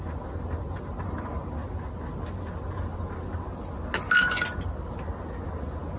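Art tools knocking together: a short cluster of light clicks and one small clink with a brief ring, about four seconds in, as the pencil is set down and a paintbrush is picked up.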